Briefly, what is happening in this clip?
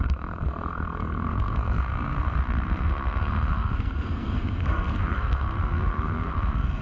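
Dirt bike engine being ridden hard, revving up and down over and over as the throttle opens and closes, over a steady low rumble.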